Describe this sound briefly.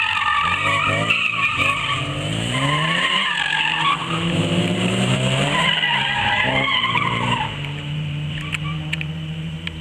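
Classic Mini's four-cylinder A-series engine revving up and falling back over and over as the car is driven hard through an autotest course, with tyres squealing on the concrete during the turns and spins.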